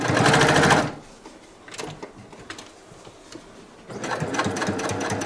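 Sewing machine stitching a seam in the fabric binding, running in two bursts of rapid, even needle strokes. The first burst lasts just over a second; the second starts about four seconds in and runs on.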